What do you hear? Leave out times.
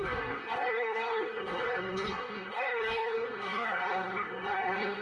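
Church bells pealing.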